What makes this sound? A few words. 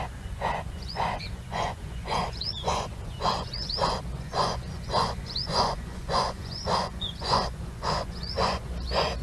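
calf breathing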